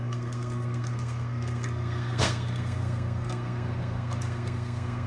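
Sewing machine motor running with a steady hum while the needle is stopped, with a sharp click about two and a half seconds in as the fabric is handled and drawn out from under the presser foot.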